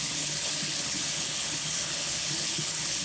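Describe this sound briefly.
Water running steadily from a kitchen tap into the sink as hands are washed under it.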